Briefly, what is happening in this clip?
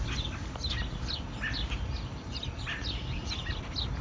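Small birds chirping over and over in a dense, continuous chorus.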